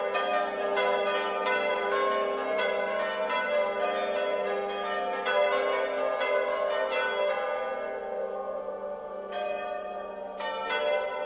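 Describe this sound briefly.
Church tower bells rung by hand by bell ringers.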